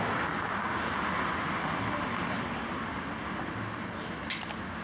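Steady background street and traffic noise, with a single sharp click about four and a half seconds in.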